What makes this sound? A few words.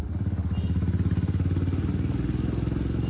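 motorcycle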